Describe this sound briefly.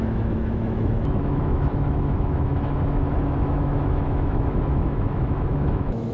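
Outboard motor driving a small aluminium boat under way, a steady engine note under loud wind and water rush.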